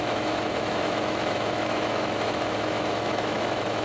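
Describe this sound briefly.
Single-engine light aircraft's engine and propeller droning at a steady, unchanging pitch in flight, heard from inside the cockpit with rushing air behind it.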